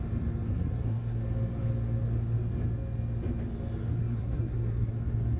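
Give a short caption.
Shizuoka Railway 1000-series electric train running along the track, heard from inside the driver's cab: a steady low hum of motors and wheels on rails.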